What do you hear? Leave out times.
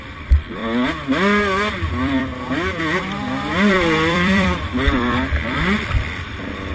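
Motocross bike engine revving hard, its pitch climbing and dropping back again and again as the rider works the throttle round the track. Wind rumbles on the on-board microphone.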